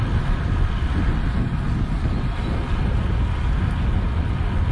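Wind buffeting an action camera's microphone as a bicycle rides along at speed: a steady low rumbling rush.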